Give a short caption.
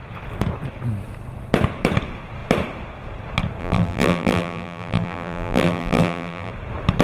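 A 25-shot, 30 mm consumer firework battery (cake) firing its red peony shells.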